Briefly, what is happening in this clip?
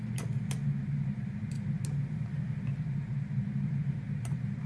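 Knife blade tapping on a plastic tray while spinach is chopped finely.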